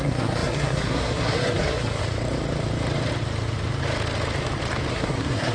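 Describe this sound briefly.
Motorcycle engine running steadily under way, with a constant low hum and wind and road noise on the camera.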